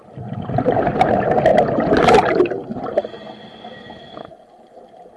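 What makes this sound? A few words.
scuba regulator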